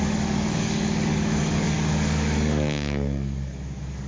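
North American T-6 Texan's Pratt & Whitney R-1340 radial engine and propeller at high power as the plane passes close by. The pitch drops about three seconds in as it goes past, and the sound then gets somewhat quieter.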